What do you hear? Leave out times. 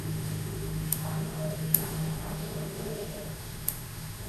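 Computer mouse clicking: five single, sharp clicks at uneven intervals, over a low steady hum.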